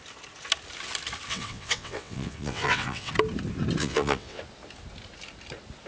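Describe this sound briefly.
Hands working bamboo poles and thin plant-fibre bindings.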